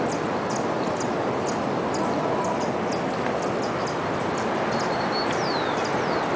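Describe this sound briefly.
Savegre River rushing as a steady wash of water noise.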